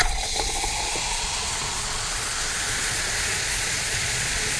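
Carbonated cola poured from a plastic bottle into a glass mug, the fizzing foam giving a steady hiss. It is a little louder at first, as the pour starts.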